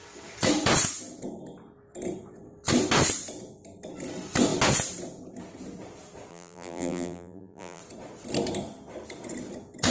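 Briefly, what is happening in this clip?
Spring-clip stapler gun firing as it clamps metal clips around zigzag sofa springs and their cross wire.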